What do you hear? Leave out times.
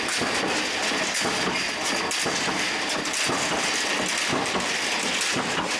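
Open-back mechanical flywheel punch press with a strip feeder punching steel strip, a rapid, continuous clatter of press strokes and feeding over the machine's running noise.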